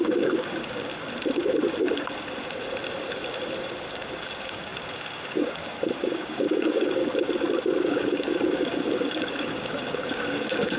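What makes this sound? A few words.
scuba bubbles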